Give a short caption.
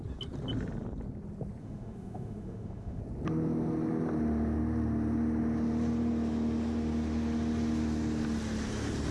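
Sea-Doo Spark jet ski running on the water.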